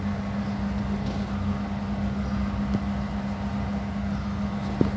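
Steady low background hum with an even noise underneath, and one short click about five seconds in.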